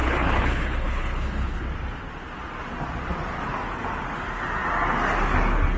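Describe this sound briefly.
Road traffic passing through a wide city intersection: cars and a truck go by one after another, each swelling and fading.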